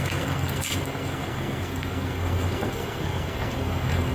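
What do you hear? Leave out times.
Cooked lobster shell being pulled apart and picked at by hand, making wet squishing sounds and scattered small cracks and clicks as the meat is eaten from the body. A steady low hum runs underneath.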